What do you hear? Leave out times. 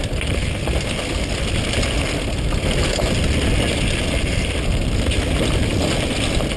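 Helmet-mounted GoPro HD camera on a downhill mountain bike at speed: wind rumbling on the microphone over tyres running on a dirt and gravel trail.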